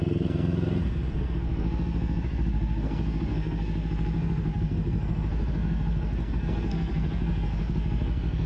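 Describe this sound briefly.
Kawasaki Ninja 400's parallel-twin engine running under way.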